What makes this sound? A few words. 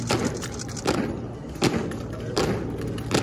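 drill rifles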